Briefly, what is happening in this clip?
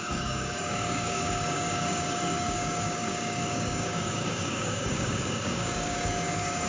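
Fuji Paudal Marumerizer spheronizer running under power.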